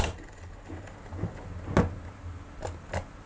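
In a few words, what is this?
screwdriver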